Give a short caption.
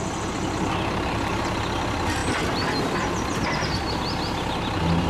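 Automated garbage truck running, with its lifting arm raising a wheelie bin and tipping it into the hopper; engine and hydraulic noise are steady.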